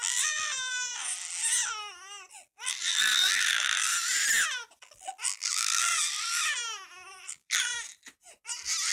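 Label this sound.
baby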